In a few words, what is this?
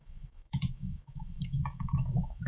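computer mouse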